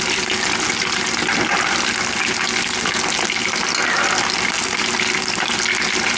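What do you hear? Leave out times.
Battered chicken pieces deep-frying in hot oil in a metal pot: a steady, dense crackling sizzle of vigorous bubbling, as a slotted spoon stirs them through the oil, with a few sharper clicks.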